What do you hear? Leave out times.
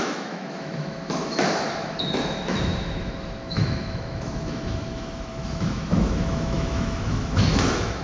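Squash rally.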